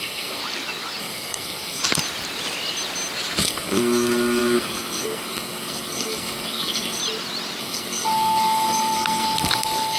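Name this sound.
outdoor ambience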